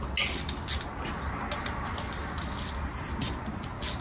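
Light metallic clinks and taps of hand tools on metal parts of an engine being worked on, scattered irregularly, the sharpest about half a second in.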